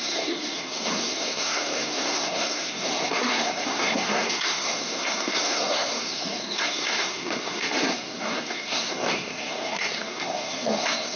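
Soft rubbing of a cloth glove wiping marker writing off a whiteboard, in faint strokes, with a few sharp clicks, the sharpest near the end.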